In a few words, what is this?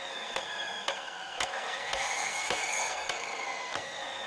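bamboo knocking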